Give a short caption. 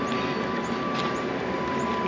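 Chewing a mouthful of crisp panipuri (golgappa) shell.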